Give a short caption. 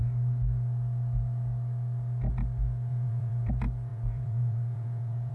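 Steady electrical hum, with three pairs of short sharp computer-mouse clicks spread through it.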